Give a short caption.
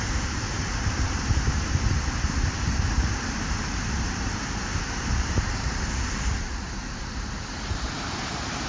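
Illuminated park fountain's tall central jet and ring of smaller spouts splashing into the pool, a steady rush of water.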